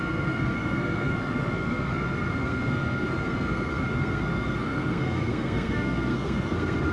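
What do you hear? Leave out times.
Siemens ACS-64 electric locomotive standing with its cooling blowers running: a steady whir over a low rumble, with two high, even whining tones.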